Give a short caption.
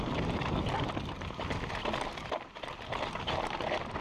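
Mountain bike descending rocky singletrack: tyres crunching over dirt and loose stones with a constant clatter of knocks and rattles from the bike.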